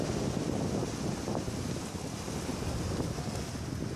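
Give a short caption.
Small waves breaking and washing up the sandy shore, mixed with wind rushing over the microphone.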